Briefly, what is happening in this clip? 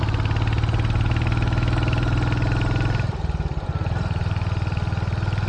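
Motorcycle engine running steadily under way.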